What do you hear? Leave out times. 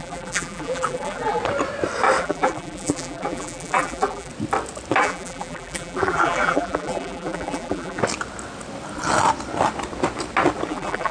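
Close-miked mouth sounds of a person eating rice and fish curry by hand: soft, wet chewing with irregular lip smacks and clicks.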